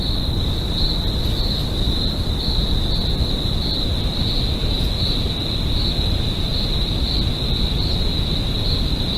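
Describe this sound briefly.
Crickets chirping at night in a steady, high, pulsing chorus over a faint low hiss.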